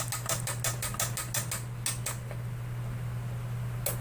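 Homemade CRT picture-tube cleaner/rejuvenator clicking rapidly and a little unevenly, about six or seven clicks a second, as it works on a very dirty picture tube that is flickering. The clicking stops a bit past two seconds in, over a steady low electrical hum, and a single click comes at the very end.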